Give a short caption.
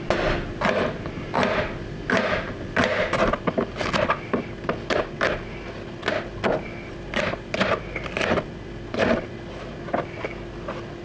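Knife chopping on a wooden chopping board.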